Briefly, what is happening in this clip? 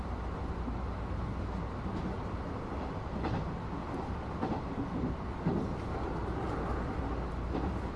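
Steady running noise heard inside a Nishitetsu limited express train car.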